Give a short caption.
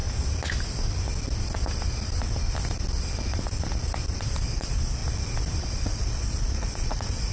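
Steady night chorus of crickets, a high continuous trilling, over a low rumble.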